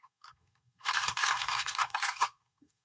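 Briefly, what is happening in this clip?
2x2 Rubik's cube being turned quickly by hand: rapid clicking and clacking of its plastic layers, in about four bursts with short pauses between.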